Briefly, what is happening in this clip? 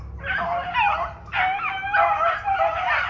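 A pack of rabbit dogs running a rabbit: several dogs baying and yelping over one another almost without a break.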